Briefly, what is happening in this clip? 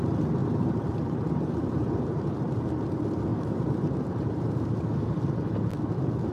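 Steady road and engine noise inside a moving car's cabin, a continuous low rumble.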